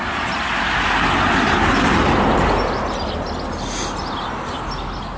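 A car driving past on the road, its tyre and engine noise swelling to loudest a little over one and a half seconds in and then fading away.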